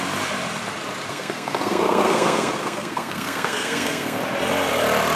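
Street traffic: motor vehicles running and passing by, rising a little about two seconds in.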